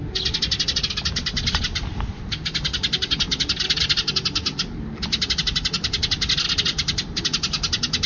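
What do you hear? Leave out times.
A brown tabby cat meowing.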